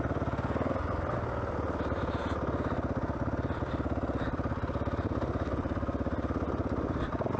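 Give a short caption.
Yamaha WR450F single-cylinder four-stroke dirt bike engine running under way on a trail, the revs shifting with the throttle.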